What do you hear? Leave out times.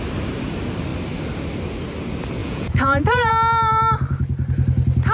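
A steady rushing noise of water jetting from a burst pipe.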